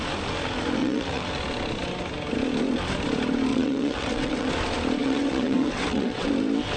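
250cc enduro dirt bike engine running under riding, revving up and easing off again and again.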